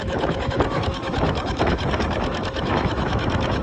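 Small boat's engine running steadily with a fast, even putter, heard from on board.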